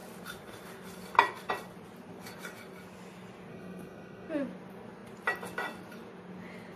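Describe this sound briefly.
Table knife sawing through a grilled sandwich on a ceramic plate: a light scraping crunch of toasted bread, with a few sharp clinks of the blade against the plate, over a steady low hum.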